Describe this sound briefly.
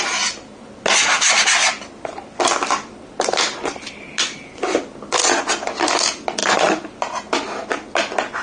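Stuck Play-Doh being scraped off a desk surface.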